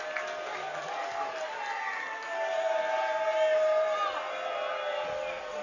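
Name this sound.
voices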